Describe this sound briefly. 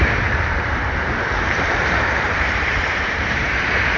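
Strong wind buffeting the microphone over small choppy waves washing and breaking along the shore.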